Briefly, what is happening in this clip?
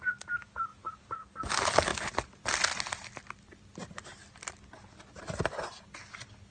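Plastic shipping mailer crinkling and rustling as it is handled, in several bursts, with a cardboard box being moved.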